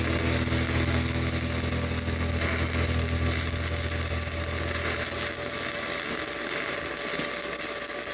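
Stick (MMA) welding arc from a Trato TIN 160 inverter set to about 165 amps, crackling and sizzling as the electrode burns holes through thin steel tubing. A low steady hum underneath fades out about five and a half seconds in. The arc cuts off suddenly near the end, just after a short loud burst.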